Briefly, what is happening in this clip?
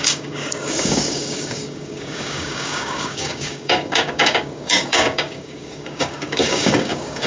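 Perforated steel side panel of a PC case being worked loose from the chassis by hand after its screws are out: a series of clicks and knocks.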